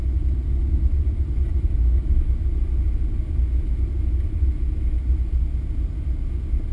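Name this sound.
car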